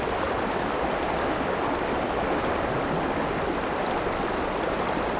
Biesdorf, Berlin, Deutschland - river Wuhle flow
Berlin, Wuhletal, river Wuhle flow, near S-Bahn station
(SD702, SL502 ORTF)